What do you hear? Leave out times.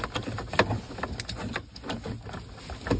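Handling noise of a car head unit being fitted: plastic wiring connectors clicking into the back of the metal-cased RCD330 radio, with irregular knocks and scrapes.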